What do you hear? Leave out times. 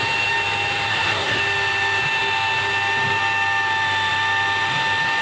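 A 12-volt, 9 × 9 cm high-current server cooling fan running flat out: a loud rush of air with a steady high whine.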